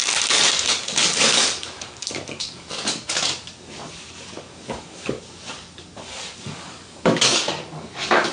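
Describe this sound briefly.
Crinkly packaging of a pair of seamed tights being handled and opened and the tights pulled out.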